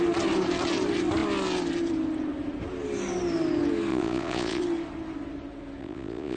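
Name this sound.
race car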